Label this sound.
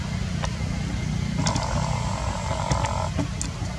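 monkey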